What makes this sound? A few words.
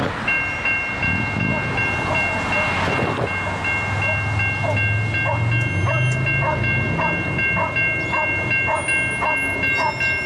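train horn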